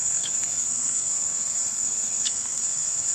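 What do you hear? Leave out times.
Steady, high-pitched chorus of summer insects that never breaks.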